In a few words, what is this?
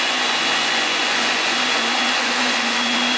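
pipe threader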